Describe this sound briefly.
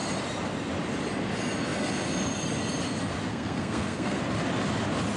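Double-stack intermodal well cars of a freight train rolling past at close range: a steady wheel-and-rail rumble with irregular clanks and clicks, and brief high wheel squeals now and then.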